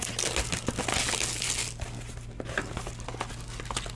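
Plastic wrapping on a sealed trading card box torn and crinkled by hand, a dense irregular crackle busiest in the first two seconds and sparser after, with a thin foil card pack handled near the end.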